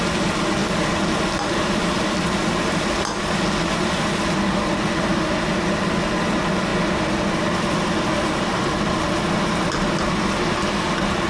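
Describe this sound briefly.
Braised eel pieces simmering and bubbling in sauce in a wok, under a steady motor-like hum, with a few short knocks from a spatula stirring against the wok.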